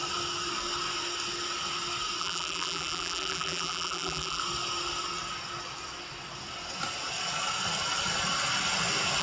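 Steady hum and hiss of a computer running with its fans under load during a 3D render, with a faint steady tone through it; the level dips slightly a little past halfway and then comes back up.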